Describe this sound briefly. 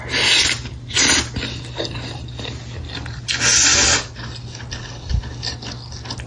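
A person chewing and eating food, faint, with a few louder bursts of eating noise.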